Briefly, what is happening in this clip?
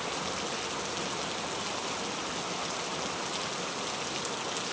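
Heavy rain falling steadily: a dense, even hiss of many drops with fine individual taps.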